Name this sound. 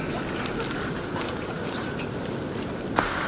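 wind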